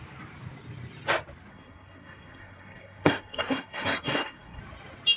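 Brass radiator filler-neck parts clinking and knocking as they are handled and set down on a workbench: one knock, then a quick run of about five, and a short metallic ring near the end.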